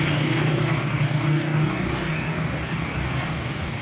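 A motor vehicle's engine running at low speed, a steady low hum that slowly fades.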